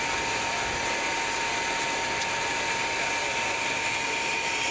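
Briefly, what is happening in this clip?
Cabin noise of an MD-88 taxiing after landing: its rear-mounted Pratt & Whitney JT8D-200 turbofans running at idle, heard inside the cabin as a steady rushing drone with a steady high whine through it.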